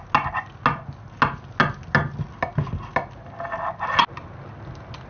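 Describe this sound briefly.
Chef's knife chopping down through baked lasagna.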